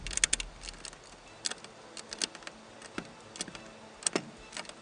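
Plastic building bricks clicking and snapping together as pieces are handled and pressed on: sharp, irregular clicks, some in quick pairs.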